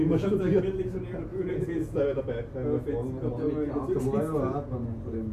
Alt-Urfahr, Linz, Österreich - sonnenstein-buffet
sonnenstein-buffet, linz-urfahr